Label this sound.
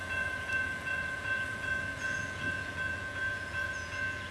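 crossing bell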